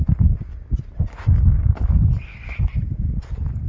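Footsteps on grass and dirt: a run of irregular low thuds.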